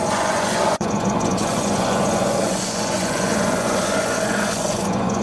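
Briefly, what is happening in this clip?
A cobbler's shoe finishing machine running, its motor driving a row of spinning sanding and buffing wheels, with the rasp of a leather shoe pressed against them. A steady hum runs under a hiss that swells and fades as the shoe is moved along the wheels.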